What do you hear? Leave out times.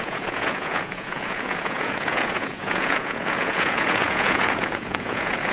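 Wind rushing over a vehicle-mounted camera's microphone, with an off-road vehicle's engine running underneath. The rush rises and falls several times.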